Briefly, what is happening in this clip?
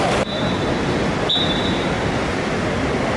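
Outdoor thermal-pool ambience.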